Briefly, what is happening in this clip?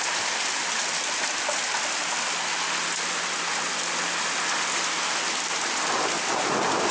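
Steady rain falling.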